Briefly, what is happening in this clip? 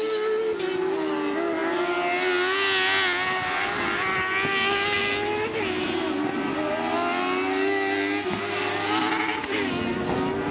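Racing buggy engines revving hard, their pitch climbing and dropping again and again as the buggies accelerate and lift around the circuit.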